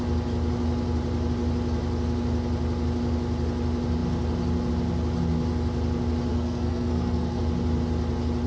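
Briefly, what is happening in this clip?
Old top-loading washing machine running mid-cycle, its motor giving a steady, unbroken hum over a low rumble.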